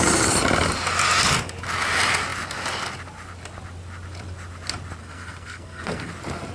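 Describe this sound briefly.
Model diesel locomotive running on sectional model railroad track.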